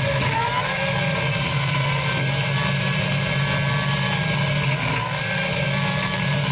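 Caterpillar 297C compact track loader's diesel engine running steadily while powering a front-mounted hydraulic bush hog pushing into brush. Its pitch wavers briefly at the start.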